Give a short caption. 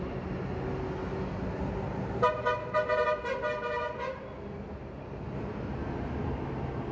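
Steady rumble of vehicles going by.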